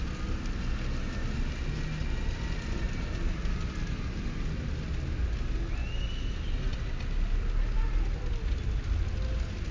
Gáldar, Gran Canaria, San Sebastian Square